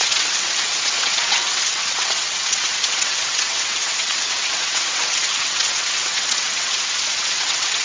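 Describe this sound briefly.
Steady rain falling on leaves and grass.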